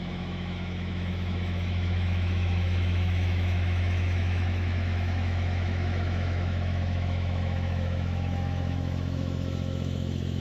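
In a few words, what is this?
mini skid steer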